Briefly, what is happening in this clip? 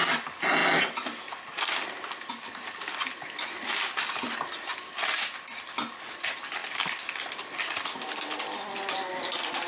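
24-day-old Weimaraner puppies growling and whimpering in play.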